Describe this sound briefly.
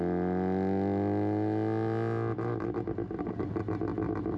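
Rotary engine in a rotary-swapped Toyota pickup accelerating hard, its exhaust pitch rising through the gears.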